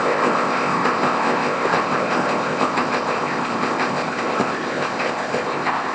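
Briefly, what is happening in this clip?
Sinotruk Howo crane truck's engine and hydraulics running steadily as a hydraulic stabilizer leg is lowered to the ground.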